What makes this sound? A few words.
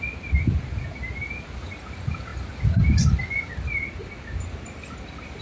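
wind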